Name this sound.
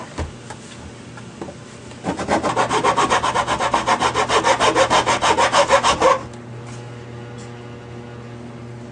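hand file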